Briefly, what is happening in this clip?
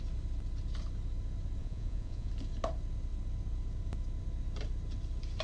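Scattered clicks, taps and rustles as a sealed trading-card box is cut open and its pack and cards are handled, over a steady low hum.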